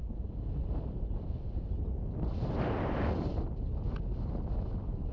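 Airflow buffeting an action camera's microphone in tandem paraglider flight: a steady low wind rumble, with a louder rush about halfway through that lasts about a second.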